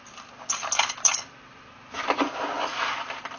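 A spoon scoops a gritty compost of horticultural grit, sharp sand and small pebbles and tips it into a small plant pot. There are short scraping, rattling bursts about half a second in, then a longer gritty pour.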